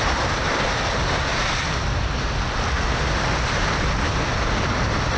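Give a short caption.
Surf washing and wind buffeting the microphone.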